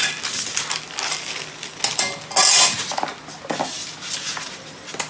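Small parts and accessories being gathered up and moved off a tabletop: rustling and light clattering of hard items, with one louder clatter about two and a half seconds in.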